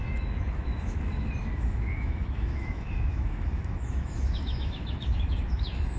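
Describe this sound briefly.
Songbirds singing.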